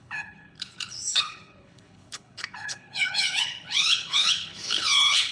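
Indian ringneck parrot squawking: a run of shrill calls that rise and fall in pitch, with a few sharp clicks in the middle. The calls grow louder toward the end.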